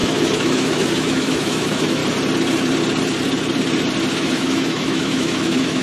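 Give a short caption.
Deutz 4006 tractor's air-cooled three-cylinder diesel running steadily while it drives a rear-mounted mower through dry grass. The sound slowly fades as the tractor moves away.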